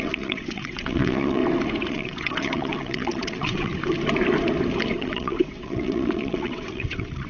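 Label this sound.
underwater water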